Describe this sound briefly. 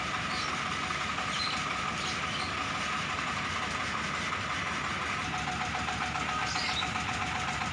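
Diesel truck engine idling steadily, with a high, even whine over the running.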